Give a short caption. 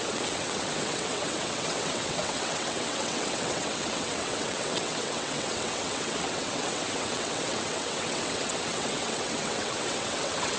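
A stream flowing steadily, an even, unbroken rush of water, with a few faint ticks over it.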